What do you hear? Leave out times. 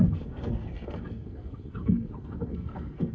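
Water slapping against the hull of a small fishing boat, with irregular knocks and rustles from the rod and gear while a fish is being played.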